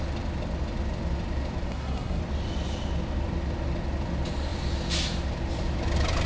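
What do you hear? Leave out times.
English Electric Class 37 diesel locomotive under power pulling its train past.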